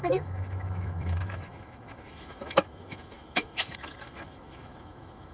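A low rumble for about a second and a half, then a few light clicks and taps as the lower blade guide blocks under a benchtop band saw's table are handled and adjusted.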